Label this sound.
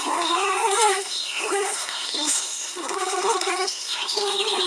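puppy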